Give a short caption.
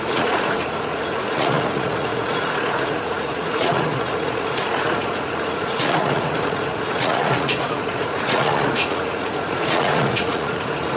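Tractor engine running steadily while it pulls against a tractor whose seized engine will not turn over.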